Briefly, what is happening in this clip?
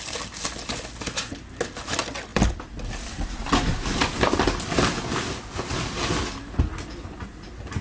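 Plastic wrapping crinkling and crackling as sealed trading-card boxes are handled.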